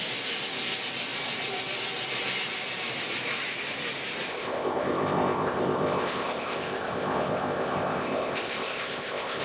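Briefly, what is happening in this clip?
Steam-driven vintage sawmill sawing a log on its travelling carriage.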